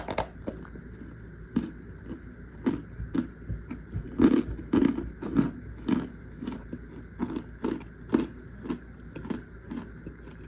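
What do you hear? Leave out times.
Chewing on chunks of compacted cornstarch.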